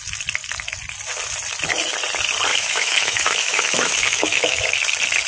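Aar catfish steaks frying in hot mustard oil in a metal kadai: a steady sizzle with crackling spatters that grows louder about one and a half seconds in.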